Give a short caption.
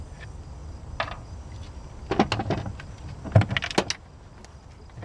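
Scattered metallic clicks and knocks as a cable connector is worked loose from the terminal of an aircraft battery, in small clusters with pauses between them.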